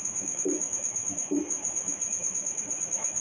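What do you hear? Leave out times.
A cricket chirping, a steady high trill that pulses rapidly.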